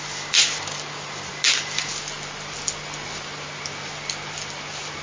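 Medicine-bottle caps used as numbered tokens, dropped one after another onto a flat surface. Two sharp clicks come about a second apart, the second with a short rattle of bounces, followed by a string of fainter, scattered clicks.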